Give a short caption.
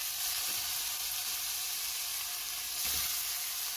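Sea bream pieces sizzling in hot oil with onions and tomatoes in a stainless steel pan.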